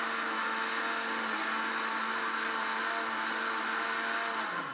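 Electric blender running steadily, blending a thin yogurt drink. Near the end it is switched off and the motor's hum falls in pitch as it winds down.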